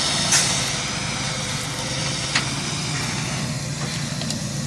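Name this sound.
truck engine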